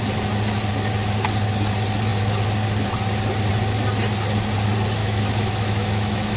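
A steady low mechanical hum, like a motor running, unchanging throughout, with a few faint clicks over it.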